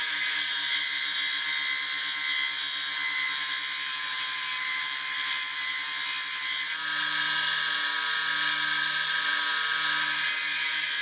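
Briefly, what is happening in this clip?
Small electric bench grinder running, with the brazed tip of a lathe parting tool held against its abrasive wheel: a steady, high grinding hiss over the motor's hum. The grinding noise changes a few times as the tool is shifted against the wheel.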